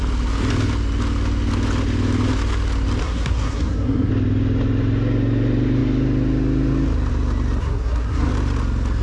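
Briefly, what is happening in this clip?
KTM 1290 Super Adventure R's V-twin engine running at low revs as the bike rides slowly along a dirt track, the revs dipping and picking up again a few times. A few sharp knocks from the wheels on the rough surface come through.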